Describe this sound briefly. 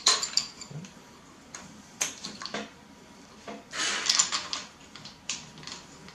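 Scattered light metal clinks and clicks as a timing-belt pulley and bracket assembly and its bolts are handled and fitted against an engine block.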